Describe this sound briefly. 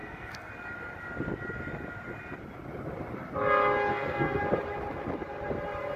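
Freight locomotive's air horn sounding for a grade crossing as the train approaches.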